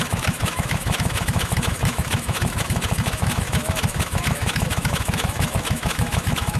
Bodalla NSW, Australia - Bodalla NSW, machine sounds at fair
Vintage portable steam and petrol engines on display at school fair.
- pumps shift water around tanks, flywheels spin, belts slap and flail
- owners wander about the machines: starting, stopping & adjusting
- near chatter of crowd & phasing sounds from buskers in distance